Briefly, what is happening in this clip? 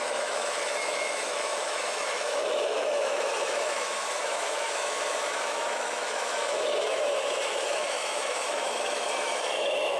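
Motorized 1:4 scale plastic model of a Porsche flat-six boxer engine running: its small electric motor and plastic gears drive the pistons, crankshaft and valvetrain with a steady whirring, rubbing rattle of plastic parts.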